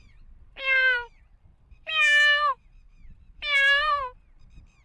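A man imitating a cat with his voice: a run of drawn-out meows, each about half a second long and dropping in pitch at the end, three in a row with a fourth starting at the very end.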